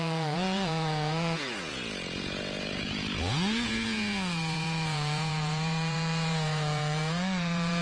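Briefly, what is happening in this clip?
Two-stroke chainsaw revved up and cutting wood in three long runs, its pitch dipping each time the chain bites, and dropping back to idle between the runs.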